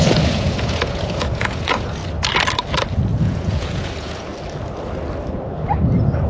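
Footsteps crunching through dry stubble, with a quick run of about eight sharp clicks and knocks between about a half and two and a half seconds in.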